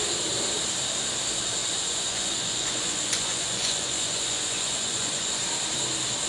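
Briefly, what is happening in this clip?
Steady high-pitched hiss of background noise, even in level.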